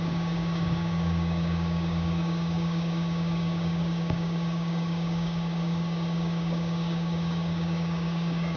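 Cooling fans of several Makita rapid battery chargers running together while charging, a steady hum. The level drops slightly about eight and a half seconds in.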